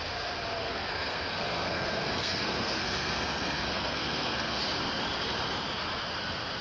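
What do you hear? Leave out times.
MTR C-Train metro train running past the platform, with steady running noise from wheels and rails and a few brief high wheel squeals.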